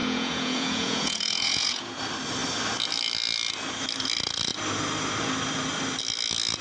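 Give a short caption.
Bench grinder running while a small metal part is ground down against the wheel to make it fit through its hole.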